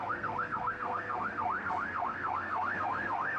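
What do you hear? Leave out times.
Fire engine siren on an emergency run.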